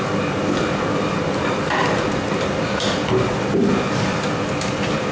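Light clicks and taps of rubber loom bands and fingers on the plastic pegs of a Rainbow Loom as bands are stretched onto it, about five scattered clicks over a faint background.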